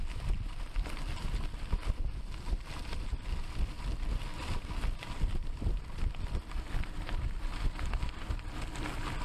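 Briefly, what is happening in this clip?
Wind buffeting the microphone of a camera carried on a moving bicycle, over the crunch and rattle of the bike's tyres rolling on a gravel trail.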